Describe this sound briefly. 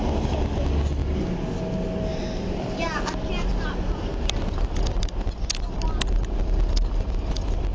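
Steady road and engine noise heard from inside a moving vehicle's cabin: a continuous low rumble with a droning hum that shifts pitch a few times, and scattered light clicks and rattles.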